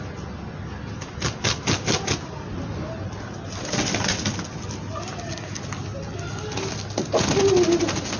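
White rooster and hen mating: a few sharp flaps and scuffles, then flurries of wing-flapping as the rooster mounts the hen, with a short low call from one of the birds near the end.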